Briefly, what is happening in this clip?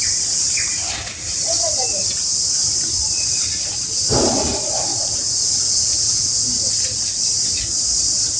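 Steady high-pitched chorus of insects buzzing in forest.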